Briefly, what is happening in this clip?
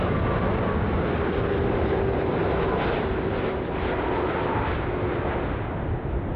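KLM Boeing 787-9 Dreamliner on short final with its two GEnx turbofans at approach power.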